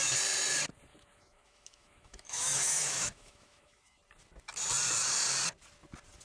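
Cordless drill driving screws into wood, three short runs of just under a second each, about two and a half seconds apart, with light handling knocks between them. The screws are fastening shelves down onto their ledges.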